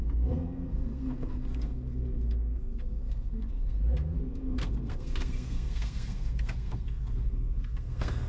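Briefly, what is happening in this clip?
1997 Jeep Wrangler's engine heard from inside the cab, driving off-road, its revs rising and falling several times as the throttle is worked.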